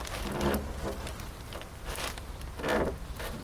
Srem, Andrew's house - wood pile
a pile of different wooden planks, boards, rungs, metal rods
12 August 2012, ~10:00